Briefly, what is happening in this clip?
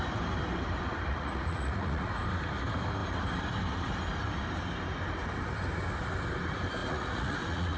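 GO Transit bilevel passenger train rolling out of the station, a steady rumble of coaches and wheels on the rails.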